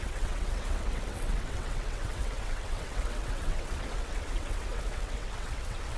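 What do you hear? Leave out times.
Steady rushing water of a waterfall pouring into a pool.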